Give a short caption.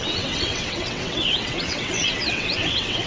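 A dense chorus of many small birds chirping without pause.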